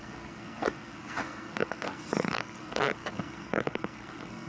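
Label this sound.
scraping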